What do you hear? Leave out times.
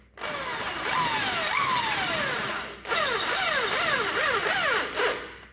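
Hand-held corded electric drill boring out an oil gallery plug in an air-cooled VW engine case.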